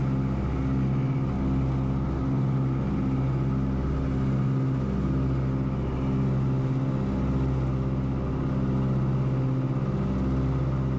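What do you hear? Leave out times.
Ford Tri-Motor's radial engines droning steadily in flight, heard from inside the cabin, loud, with a slow, uneven throb in the low end.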